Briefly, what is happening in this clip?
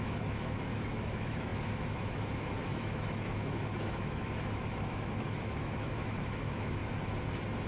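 Steady mechanical drone of a sand barge's unloading machinery running continuously.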